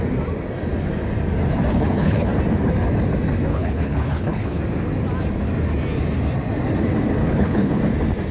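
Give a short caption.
A long freight train's cars, lumber-loaded flatcars and boxcars, rolling past at close range: a loud, steady rumble and clatter of steel wheels on the rail that keeps going without a break.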